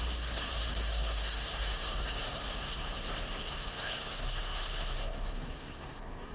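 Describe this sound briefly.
A steady high hiss with a faint, uneven low rumble, from the soundtrack of a phone video of the night sky played back on a computer.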